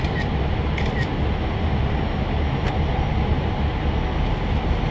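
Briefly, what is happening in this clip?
Steady cockpit noise of an Airbus A320 on approach: an even rush of airflow and engine rumble, deepest at the low end.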